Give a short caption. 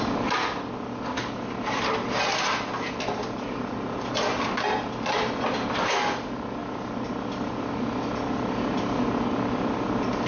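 Dishes and kitchen utensils clattering and knocking.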